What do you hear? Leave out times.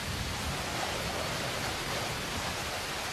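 Steady heavy rain with rolls of thunder.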